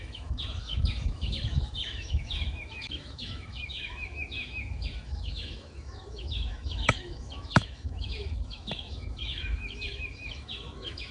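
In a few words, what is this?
birds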